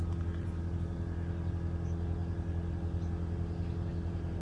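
Steady low hum of an engine running, even and unchanging.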